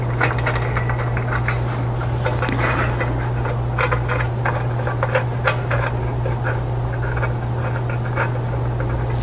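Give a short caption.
Small metal screws being tightened into the metal trim of a downlight, giving scattered light metallic clicks and scrapes, over a steady low hum.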